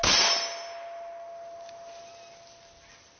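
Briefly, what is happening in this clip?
Handgun fired in four quick strings of three, three, five and six shots, each shot met by the clang of a hit steel target.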